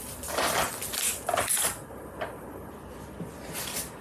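Tableware being handled on a table: a quick run of short scrapes and clinks, then a single click and a faint rattle near the end.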